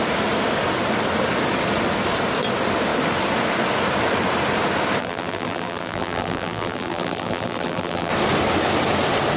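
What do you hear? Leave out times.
Steady rush of flowing water, like a mountain stream, with no break.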